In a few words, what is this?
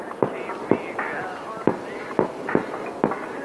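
fireworks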